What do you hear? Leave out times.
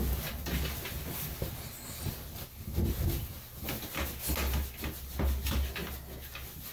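Bath towel rubbed over a small dog's wet coat: soft rustling with scattered light knocks.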